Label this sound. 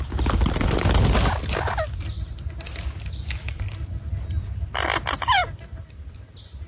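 parakeet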